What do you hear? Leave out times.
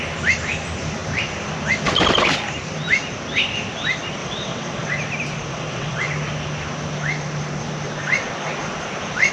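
Small birds chirping over and over in short rising calls.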